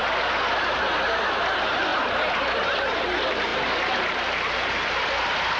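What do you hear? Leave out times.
A hose vacuum cleaner running with a steady hum and whine.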